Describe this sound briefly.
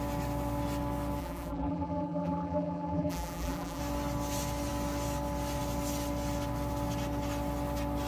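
Airbrush hissing steadily as paint is sprayed on a plastic model part, over the steady hum of a spray-booth fan; the hiss stops for a moment a few times while the hum runs on.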